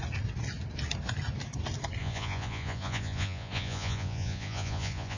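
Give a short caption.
Golden snub-nosed monkey chewing a mandarin orange: rapid, irregular wet clicks and smacks of its mouth, over a steady low hum.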